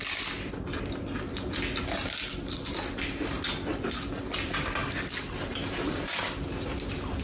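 Spoon or fork clinking and scraping against a plate during a meal: many short, irregular taps and scrapes.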